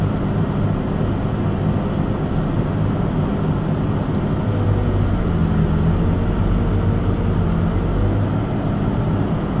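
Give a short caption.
Excavator's diesel engine running steadily, heard from inside the cab.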